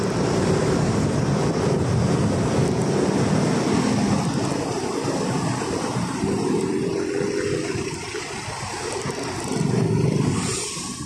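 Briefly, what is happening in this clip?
Motorcycle engine running while riding in slow traffic, with wind rushing over the microphone.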